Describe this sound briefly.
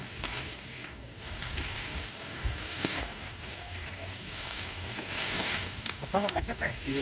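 Dry grass and brush rustling, with scattered crackles, as a hand works through the vegetation around a burrow mouth.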